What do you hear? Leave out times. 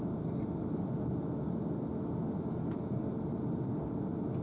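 Steady running noise of a Siemens Desiro electric multiple unit heard from inside the carriage as it moves slowly through a station, with a constant hum.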